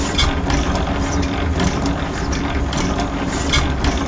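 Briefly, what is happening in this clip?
1911 Gardner No. 1 stationary engine running.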